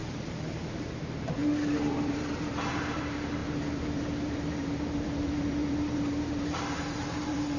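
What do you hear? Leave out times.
Rotary 24-head bottle washing machine running.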